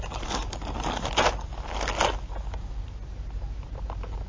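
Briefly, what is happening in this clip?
Knife cutting open a plastic ration-pack bag: scraping and crinkling of the bag in several short bursts, over a steady low rumble.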